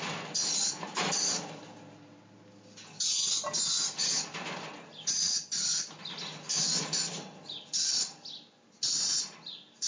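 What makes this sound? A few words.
lory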